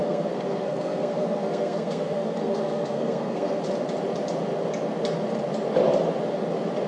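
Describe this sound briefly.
Steady machine hum throughout.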